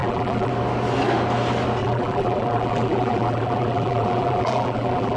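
A steady mechanical hum with a thin constant tone over it, the ongoing background noise of the shop, broken by a few faint soft knocks.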